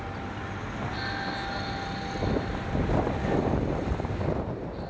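Street traffic: a steady rumble of road noise that swells as a vehicle passes, growing louder about halfway through, then cutting off near the end.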